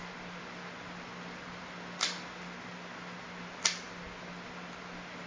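Dog nail clippers snipping through a German Shepherd's toenails: three sharp snips, about two seconds apart, over a faint steady hum.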